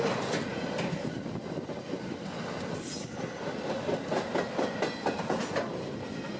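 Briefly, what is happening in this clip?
Container wagons of a long freight train rolling past close by: a steady rumble of steel wheels on the rails.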